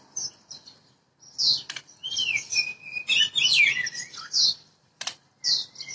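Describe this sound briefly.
Wild-caught Oriental magpie-robin singing in its cage: a long, busy run of quick, high chirps and whistled notes.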